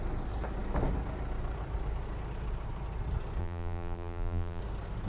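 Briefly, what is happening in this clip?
A light truck's Hyundai engine idling steadily.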